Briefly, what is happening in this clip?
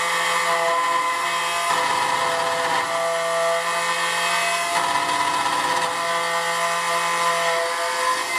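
SEC-E9 key machine's spindle motor running as its cutter mills a Honda HON66 key blade.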